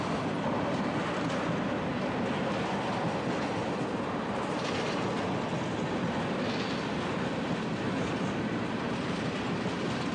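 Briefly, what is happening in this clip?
Freight train of tank cars rolling past: a steady, loud rumble of wheels on rail with clickety-clack from the wheels passing over the track.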